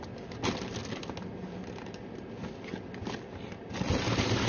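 Plastic packaging crinkling as costume pieces are handled, with a short rustle about half a second in and a louder stretch of rustling near the end.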